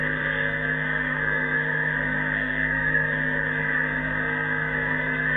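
Steady electrical hum made of several held tones, unchanging throughout, with no speech over it.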